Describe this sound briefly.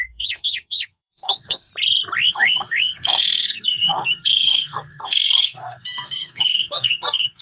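Jalak suren (pied starling) singing hard and continuously: a long, varied run of whistles, quick trills and chattering.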